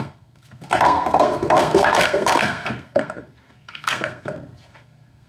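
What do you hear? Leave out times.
Plastic sport-stacking cups clattering in quick runs of clacks as three 3-cup piles are upstacked and downstacked at speed in a 3-3-3 sequence.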